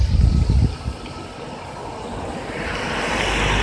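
Wind buffeting the microphone for about the first second, then a car approaching and passing close by, its road noise swelling toward the end.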